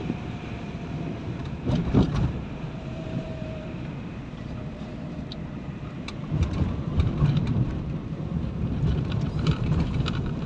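Car interior noise while driving: engine and tyre rumble, swelling louder twice, with small knocks and rattles over the uneven road.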